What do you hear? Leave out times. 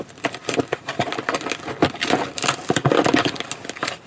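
Cardboard shipping box being forced open by hand without a knife.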